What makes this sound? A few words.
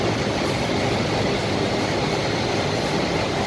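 machinery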